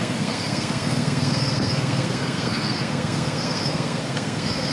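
Forest background with an insect making short, high-pitched buzzes, about half a second each, repeated several times, and a single sharp click just under two seconds in.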